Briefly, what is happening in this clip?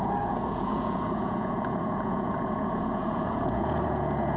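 Honda Gold Wing's flat-six engine running under way over a steady rush of wind.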